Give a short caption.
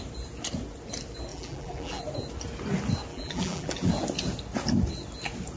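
Mother dog licking and nuzzling her newborn puppy: wet licking and smacking clicks.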